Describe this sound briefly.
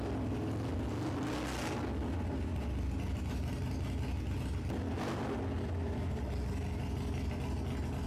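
Harley-Davidson Sportster Forty-Eight's air-cooled V-twin idling through a Two Brothers Racing (TBR) aftermarket exhaust.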